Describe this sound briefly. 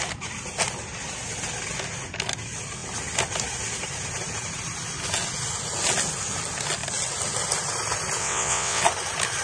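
Small electric RC off-road car's motor and gearing whirring as it drives over dry leaves and dirt, with scattered clicks and crunches from the tyres.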